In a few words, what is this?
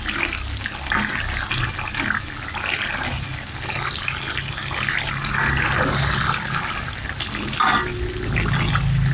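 simmering sauce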